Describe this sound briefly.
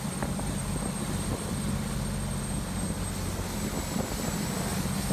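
Khlong Saen Saep canal express boat's diesel engine running loud and steady under way, with a thin high whine held above the drone.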